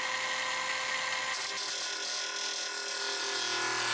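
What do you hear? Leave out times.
Electric angle grinder running with a steady whine.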